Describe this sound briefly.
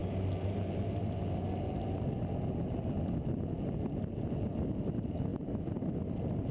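A 2009 Polaris Ranger 700 EFI's twin-cylinder engine running while under way. Its pitch rises and falls several times as the vehicle speeds up and slows, over a constant loud rushing noise.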